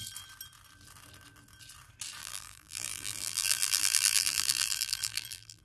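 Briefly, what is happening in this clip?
Number 8 shotgun shot pellets pouring from a cut-open shell into a ceramic bowl.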